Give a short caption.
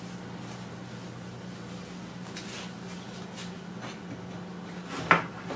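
Several knocks and bumps on a wooden desk as hands handle things on it.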